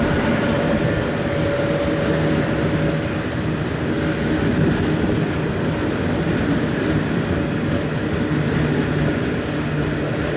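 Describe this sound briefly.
Multiple diesel-electric locomotives hauling a loaded coal train up a grade, their engines running steadily under load.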